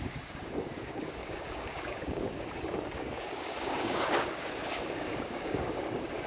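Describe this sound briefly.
Ocean surf breaking and washing in, a steady rush of water with uneven surges and wind buffeting the microphone.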